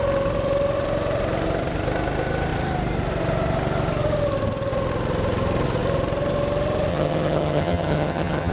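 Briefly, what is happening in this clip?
Go-kart engine running under changing throttle as the kart is driven around the track, its pitch rising and falling with speed.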